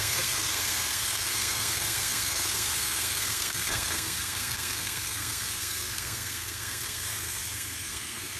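Anaheim chiles sizzling steadily as they blister in a hot dry pan, the hiss fading slightly towards the end, over a low steady hum. A faint tap about four seconds in.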